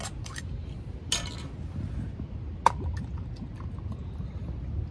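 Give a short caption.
A few light clinks and taps of metal camp cookware and tableware, scattered singly over a faint steady background.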